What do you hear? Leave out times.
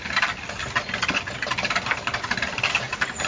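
Hand-cranked metal meat grinder being turned, pushing meat through with a continuous mechanical rattle, mixed with a knife chopping potatoes on a wooden cutting board.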